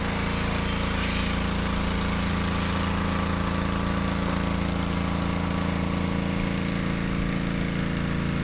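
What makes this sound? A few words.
vehicle engine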